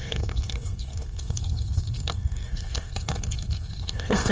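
Sika deer crunching whole dried corn kernels eaten from a hand: a scatter of sharp, irregular crunches and clicks.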